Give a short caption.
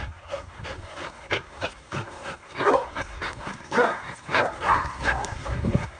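American bully-type dogs barking in repeated short bursts.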